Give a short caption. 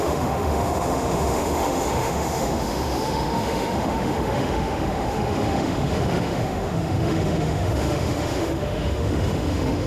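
Brussels metro train heard from inside the passenger car: a steady rumble of the wheels on the rails.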